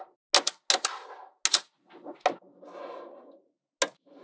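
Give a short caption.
Small magnetic balls snapping together as rows are pressed into a slab: a string of sharp clicks, several in quick pairs, with soft rattling of balls shifting and rolling against each other between the snaps.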